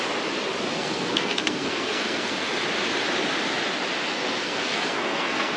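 Ocean surf breaking and washing up a sandy beach: a steady rushing noise.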